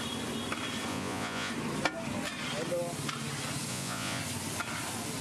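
A wide metal spatula scrapes and stirs scrambled egg across a large flat metal griddle, over the steady sizzle of hot oil. Sharp clinks and scrapes of the spatula on the metal come every second or so.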